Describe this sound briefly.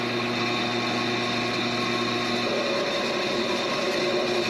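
Bench drill press running steadily with a motor hum and whine while its 0.090-inch bit drills an oiling hole through the exhaust bridge of an aluminium Wiseco piston.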